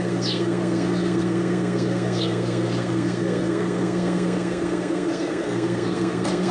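Steady hum of an industrial sewing machine's motor running while the needle is idle, with small birds giving short, falling chirps now and then. Near the end the machine starts to stitch, a quick run of clicks over a rising whine.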